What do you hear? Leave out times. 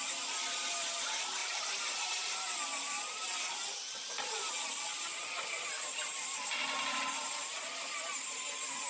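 A power tool working wood, running steadily with its motor pitch wavering as the load changes.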